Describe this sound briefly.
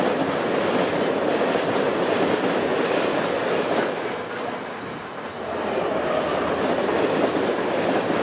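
Vossloh Euro 4000 diesel locomotive hauling a loaded timber train: a low engine rumble grows louder as it approaches.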